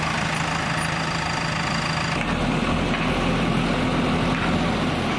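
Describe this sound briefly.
JCB backhoe loader's diesel engine running steadily as the machine drives.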